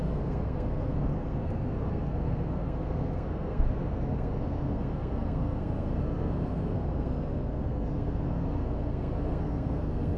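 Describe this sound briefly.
Cab noise of a Mercedes Actros truck cruising on a motorway: steady engine and tyre-road rumble.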